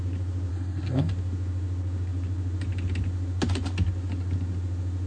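Typing on a computer keyboard: scattered key presses about a second in, then a quick run of several keystrokes about three and a half seconds in, over a steady low electrical hum.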